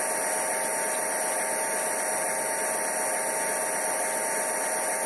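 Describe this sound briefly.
Model freight train running on the layout: a steady mechanical hum and whir of the motor and of wheels rolling on the rails, with a couple of faint constant tones.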